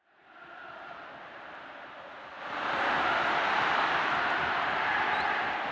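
A steady rushing noise fades in, then steps up much louder about two and a half seconds in and holds.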